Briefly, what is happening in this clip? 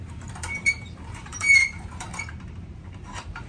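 Light metallic clicks and clinks from a Manlapat bolt-action airgun being handled at its action.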